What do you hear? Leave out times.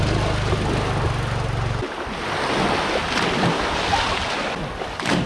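Small waves washing onto a sandy shore.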